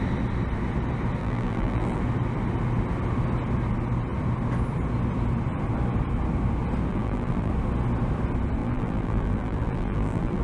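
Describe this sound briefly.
Steady running noise heard inside a Taiwan High Speed Rail 700T carriage travelling at speed through a tunnel: a constant low hum under an even rushing noise.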